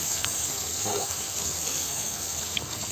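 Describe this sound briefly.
Chicken curry masala sizzling and bubbling in a large iron karahi over a wood fire, steaming after a little water has been added, while a metal spatula stirs it. Crickets chirp steadily behind it.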